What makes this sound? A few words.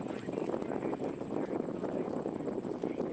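horse hooves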